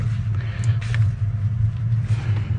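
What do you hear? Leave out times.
A steady low hum runs throughout, with faint clicks and scrapes of hands twisting and working the clamps on a car's upper radiator hose.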